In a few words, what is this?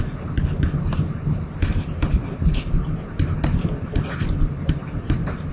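stylus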